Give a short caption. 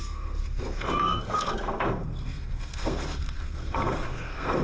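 A heavy steel shackle being handled against an excavator's steel arm, giving scattered metal clinks and knocks over a steady low hum.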